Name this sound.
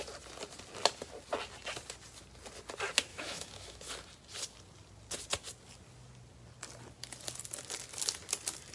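plastic wrapping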